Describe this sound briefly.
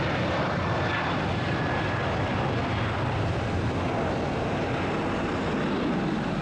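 Boeing 737-800's two CFM56-7B turbofan engines at takeoff thrust: a loud jet roar as the airliner rolls down the runway and lifts off.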